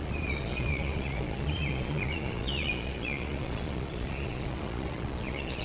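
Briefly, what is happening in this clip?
A songbird singing short phrases of chirps and slurred whistles.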